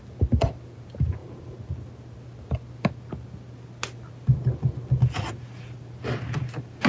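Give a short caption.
Scattered light clicks and taps in small clusters, over a faint steady hum.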